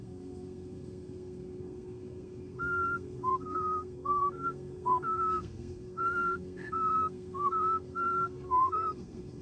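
A person whistling a short tune of about fifteen quick notes, starting about two and a half seconds in and stopping a little before the end, over a steady low hum.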